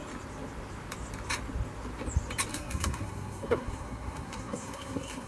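Scattered light clicks and taps as the wooden parts of a homemade breakdown saw are handled and fitted together.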